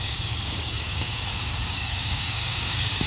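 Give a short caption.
Gravity-feed paint spray gun hissing steadily as it sprays single-stage paint.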